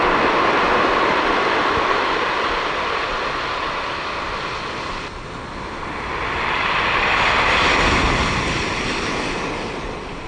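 Ocean surf breaking and washing up the beach, a steady rush that dips about halfway through and swells again to a peak about seven and a half seconds in.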